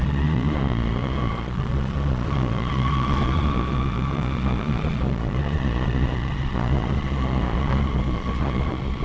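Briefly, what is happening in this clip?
Motorcycle engine running steadily on the move, with wind rushing over the microphone.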